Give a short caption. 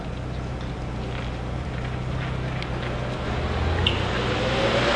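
A car drives past close by.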